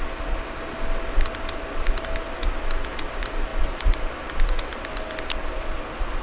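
Typing on a computer keyboard: a quick run of key clicks from about a second in until about five seconds in, over a low steady rumble.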